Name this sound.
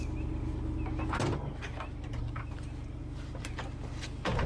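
chains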